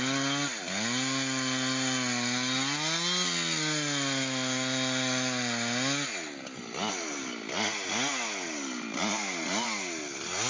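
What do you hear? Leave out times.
Two-stroke chainsaw running at high revs while cutting through ice, its pitch dipping again and again as the bar takes the load.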